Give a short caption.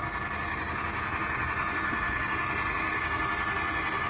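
HO-scale model train running: the battery-powered Athearn Genesis FP7 locomotive and its cars give a steady mechanical hum with a steady low tone and slowly rising and falling whines.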